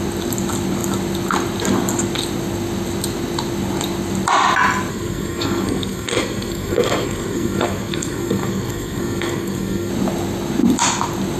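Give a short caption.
Eating sounds from a chocolate-glazed white snack bar.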